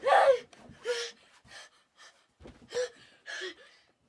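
A child crying, sobbing in short gasping bursts, about six catches of breath in four seconds, the first the loudest.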